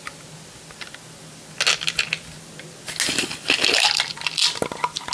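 A plastic bead container being handled and opened, then small red beads poured out and rattling onto a clear baking dish. Irregular clicks and clatters start about one and a half seconds in and are loudest near the end, where they stop suddenly.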